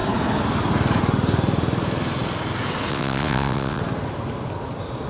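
A small-engined vehicle running close by with a fast, even putter, loudest a second or two in and then fading away as it passes.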